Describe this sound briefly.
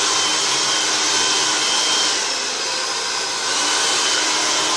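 Handheld hair dryer blowing steadily on wet hair to dry it straighter, a continuous airy rush with a faint steady whine.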